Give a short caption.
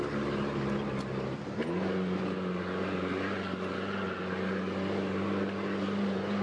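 Off-road 4x4's engine, heard from inside the cab, pulling steadily along a dirt track.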